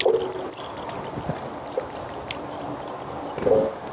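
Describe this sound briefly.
Small songbirds calling.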